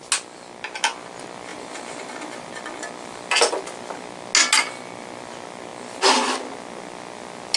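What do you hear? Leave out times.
Metal parts of a switched-off belt sander clinking and knocking as they are handled and moved, with a few short scrapes.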